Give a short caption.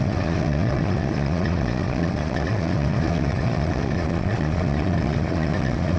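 Bizon Z056 combine harvester's diesel engine and machinery running steadily while cutting wheat, growing gradually louder as the combine comes closer.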